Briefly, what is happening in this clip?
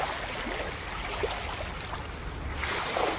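Sea waves washing onto a beach.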